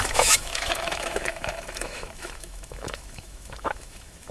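Chewing and biting into a bacon quarter pounder close to the microphone: scattered soft crunches and mouth clicks over a faint low hum.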